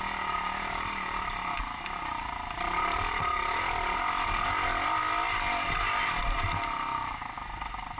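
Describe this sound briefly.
Small single-cylinder pit bike engine, an SSR 110, revving up and down as it is ridden along a dirt trail.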